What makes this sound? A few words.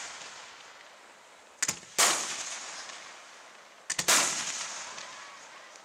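fireworks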